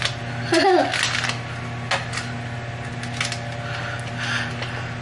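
Small clicks and taps of a stainless steel squeeze-handle cookie scoop working cookie dough onto a parchment-lined baking sheet, the sharpest about two seconds in, over a steady low hum. A short bit of voice sounds about a second in.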